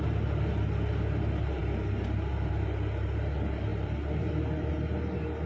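Sonalika DI-50 RX tractor's diesel engine running steadily as the tractor drives away through a flooded, muddy field, growing slightly fainter about three and a half seconds in.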